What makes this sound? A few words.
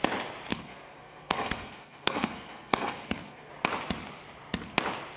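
fireworks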